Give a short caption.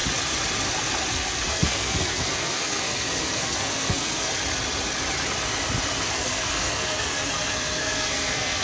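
Toyota Prado's 4.0-litre 1GR-FE V6 petrol engine idling steadily.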